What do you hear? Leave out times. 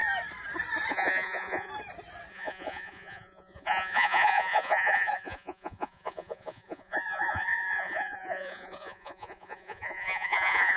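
Gamefowl roosters crowing, about six crows one after another, with short clucks between them.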